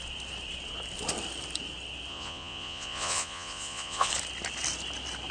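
Dry leaves rustling and crackling in short bursts as a leaf-wrapped bundle of food is handled and lifted out of a rock-lined pit oven. Under it runs a steady high-pitched buzz.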